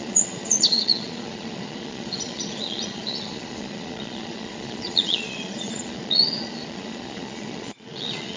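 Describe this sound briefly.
Small birds chirping and twittering in scattered clusters of short sweeping notes, over a steady low hum.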